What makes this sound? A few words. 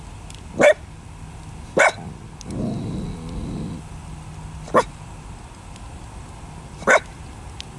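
dog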